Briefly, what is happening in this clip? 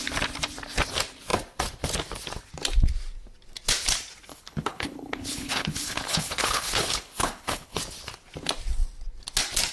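Desk stapler stapling paper again and again: sharp snaps as the stapler closes, with paper rustling and crinkling between them.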